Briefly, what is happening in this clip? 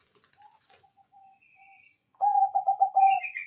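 Zebra dove (Bangkok perkutut) singing.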